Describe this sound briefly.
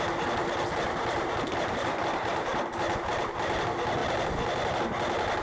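Airsoft guns firing on full auto.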